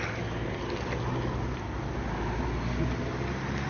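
A vehicle's engine running steadily with a low hum, a faint rising whine coming in over the last couple of seconds.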